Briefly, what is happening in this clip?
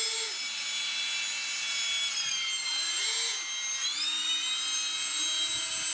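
Electric ducted fans of a turbine-drone airframe, yaw-thruster fans included, running at throttle with a steady high, many-toned whine.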